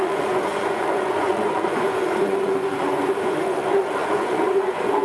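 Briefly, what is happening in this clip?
A steady engine drone with a constant hum, unchanging in level throughout.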